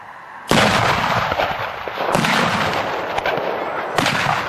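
Black-powder cannon shots: a sharp boom under a second in, then two more about a second and a half apart, with the rumble of the shots carrying on between them.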